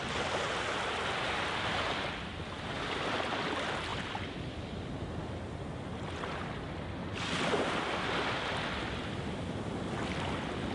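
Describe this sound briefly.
Aquarium water bubbling and splashing: air from an air stone rising in a dense stream and breaking at the surface, a steady rush that swells and fades irregularly.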